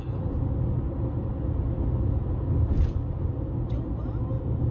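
Cabin noise inside a Honda CR-V cruising on a highway: a steady low rumble of tyres and engine, with two short clicks about three and four seconds in.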